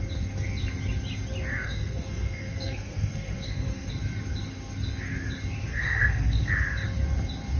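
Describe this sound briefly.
Wild birds calling around the display ground.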